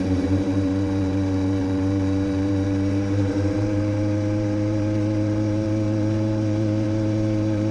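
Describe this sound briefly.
Motorized bicycle's kit engine running hard at a steady high speed.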